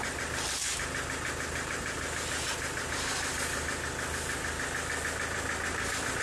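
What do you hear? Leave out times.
Homemade portable sawmill running steadily while teak is fed through it: a continuous mechanical drone with a fast, even pulse.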